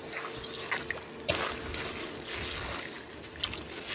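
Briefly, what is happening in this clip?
Hands sloshing and crumbling a soaked, bowl-shaped sand chunk in a plastic tub of muddy water: irregular gritty crackles and splashes, with water trickling and dripping off the squeezed pieces.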